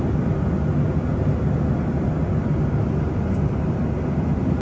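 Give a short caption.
Airliner cabin noise: a steady drone of engines and rushing air with faint humming tones.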